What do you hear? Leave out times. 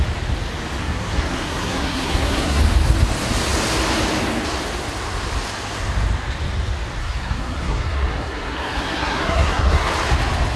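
Wind buffeting the microphone over motorway traffic on a rain-soaked road.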